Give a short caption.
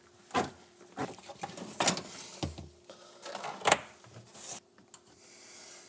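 Plastic dishwasher drain hose being handled and rerouted under a kitchen sink.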